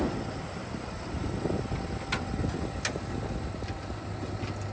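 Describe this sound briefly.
Steady low drone from the idling Ford F-550 bucket truck and its gasoline-powered generator.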